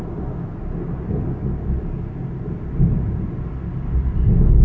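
Rolling thunder after a heavy nearby lightning strike: a deep rumble that eases off, then swells again about four and a half seconds in, heard through a half-open window.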